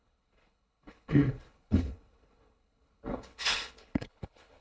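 Clip-on lapel microphone being handled and fitted: a string of dull thumps and knocks, a burst of rustling a little past the middle, and two sharp clicks near the end.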